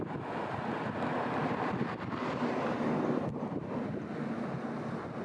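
Wind buffeting the microphone over the wash of sea water along a passing ship's hull, a steady rushing noise that swells about a second in and eases again after about three and a half seconds.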